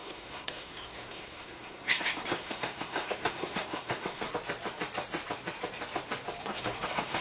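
Havanese dog busy at the edge of a bed, making a quick, even series of soft rhythmic sounds from about one and a half seconds in. A faint thin whine comes near the end, then one short sharp sound.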